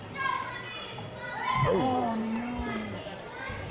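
Children's voices chattering and calling out over one another in a gym hall, loudest about two seconds in.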